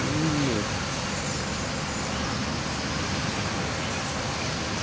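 Steady road-traffic noise from a busy avenue of cars and buses, an even rush of passing vehicles. A short wavering hum is heard in the first second.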